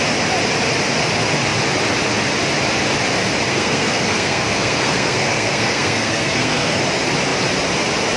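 Steady rush of a waterfall and its stream cascading over boulders.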